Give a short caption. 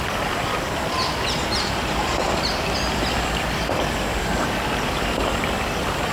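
Outdoor ambience.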